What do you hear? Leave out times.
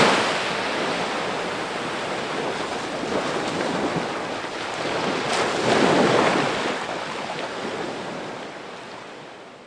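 Small waves washing up onto a sandy beach.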